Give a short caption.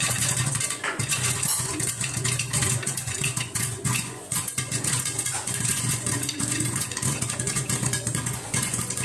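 Steel ladle stirring and scraping popcorn kernels in an aluminium pressure cooker, clinking on the metal.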